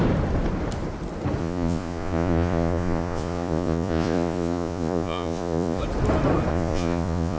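Thunderstorm: loud, steady heavy rain with continuous low rumbling thunder and scattered crackles.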